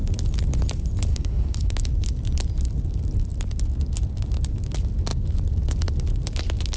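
Wood fire burning in a fireplace: dense, irregular crackles and pops over a low, steady rush.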